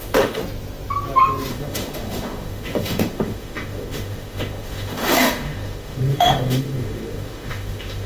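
Dishes and utensils knocking and clinking a few separate times, the loudest a sharp clack about two-thirds of the way through, over a low steady hum. A brief high squeak comes about a second in.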